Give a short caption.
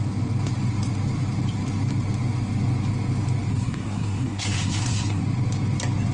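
Hot oil frying in a pan, a steady sizzle over a low rumble.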